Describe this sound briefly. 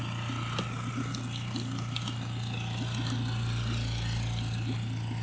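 Small Honda four-stroke outboard motor running at a steady speed, pushing an inflatable boat along, with light irregular splashing and knocking of water against the hull.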